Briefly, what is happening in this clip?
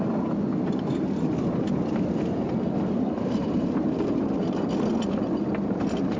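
Home-built wood-fired Shay steam locomotive on 12-inch gauge track, running steadily with a continuous rumble and scattered clicks of its wheels on the rails, heard from aboard.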